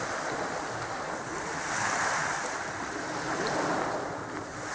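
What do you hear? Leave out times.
Small sea waves washing onto the shore.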